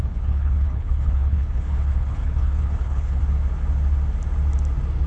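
Heavy rotator tow truck's diesel engine running steadily, a constant low drone as it powers the boom holding the lifted tractor.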